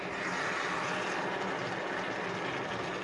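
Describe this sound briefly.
Chicken drumsticks in masala sizzling steadily in a cast-iron kadai while a steel spatula turns them over, scraping and clinking against the pan.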